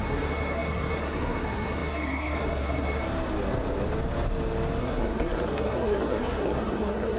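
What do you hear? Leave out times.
Caterpillar C7 diesel engine running to power a bucket truck's hydraulic boom.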